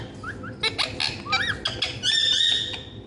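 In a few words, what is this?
parakeet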